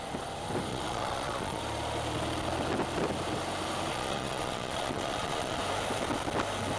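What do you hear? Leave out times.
Motorcycle engine running steadily at road speed with wind rushing past, heard from a camera mounted on the bike behind the windscreen. A few sharp knocks come through.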